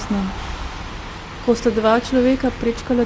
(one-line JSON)
{"title": "writing reading window, Karl Liebknecht Straße, Berlin, Germany - part 16", "date": "2013-05-26 09:16:00", "latitude": "52.52", "longitude": "13.41", "altitude": "47", "timezone": "Europe/Berlin"}